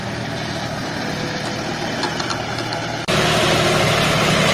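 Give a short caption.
John Deere 5050 D three-cylinder diesel tractor engine running steadily under load while it drives a rotavator through wet paddy mud.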